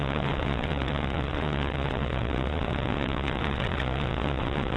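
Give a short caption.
Kawasaki Brute Force 750 ATV's V-twin engine with a Muzzy exhaust, running loud and steady while riding along a trail, its low note wavering a little with the throttle.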